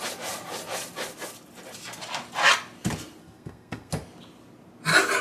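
Hands rubbing salt and black pepper into a raw rack of baby back pork ribs in a nonstick roasting pan, a quick run of rubbing strokes, then a few sharp knocks as the rack is turned over in the pan.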